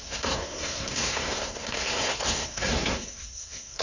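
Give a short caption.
Irregular knocks, snaps and rustling from hands-on work outdoors, over a steady high insect trill.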